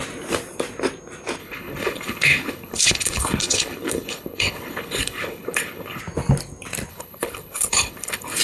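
Close-up eating sounds: a metal fork clinking and scraping in a salad bowl and on a plate, mixed with biting and chewing of fried chicken and salad. It comes as a dense run of short clicks and mouth smacks, with a few sharper clinks.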